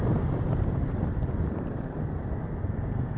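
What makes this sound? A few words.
motorcycle wind noise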